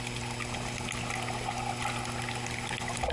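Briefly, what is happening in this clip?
Underwater ambience picked up by a submerged camera.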